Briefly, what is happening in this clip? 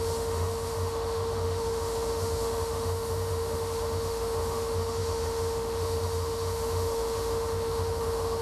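Laser cutter running while it cuts a wooden sheet: a steady mechanical drone with one strong, constant mid-pitched hum over a low rumble.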